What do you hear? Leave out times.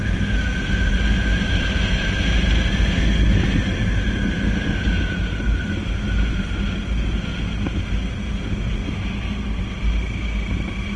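Motorcycle on the move: its engine running steadily under heavy wind rumble on the action camera's microphone.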